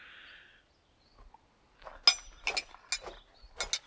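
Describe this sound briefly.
Metal-on-metal clinks and knocks from hand tools and bolts being handled.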